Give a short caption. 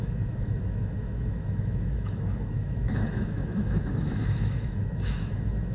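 Steady low background rumble.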